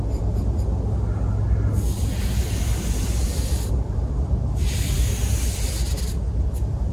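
Brush strokes spreading finish on the wooden chest: two long rubbing strokes of about two seconds each, then shorter, quicker strokes near the end, over a steady low hum.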